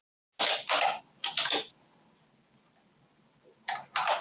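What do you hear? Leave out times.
Typing on a computer keyboard: bursts of rapid keystrokes with pauses between.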